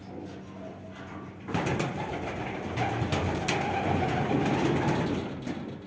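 Pigeon cooing, starting about one and a half seconds in and fading out near the end, with a few light clicks.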